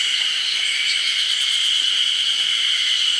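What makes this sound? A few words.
insects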